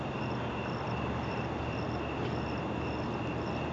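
Crickets chirping: a steady high trill with a higher chirp repeating about twice a second, over a low background hiss.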